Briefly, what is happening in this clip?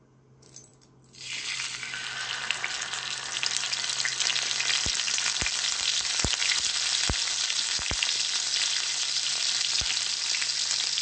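Whole alewives frying in hot fat in a cast-iron skillet.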